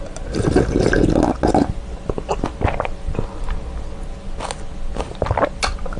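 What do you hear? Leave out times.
Close-miked eating sounds: chewing, with many small crunches and wet mouth clicks.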